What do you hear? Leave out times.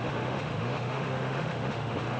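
1989 Mercury 100 two-stroke outboard engine idling fast and steadily, at roughly 1200–1400 rpm.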